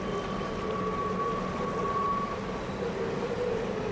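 Double-stack container cars of a freight train rolling across a steel trestle bridge: a steady rumble of wheels on the rails with a thin, steady squeal from the wheels on the curve.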